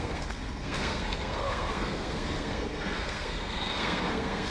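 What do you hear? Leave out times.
Riding noise from an electric mountain bike on a gravel forest track: wind buffeting the action camera's microphone over tyres rolling on gravel, with scattered knocks and rattles from the bike.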